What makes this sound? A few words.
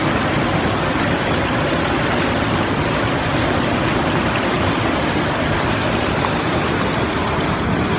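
creek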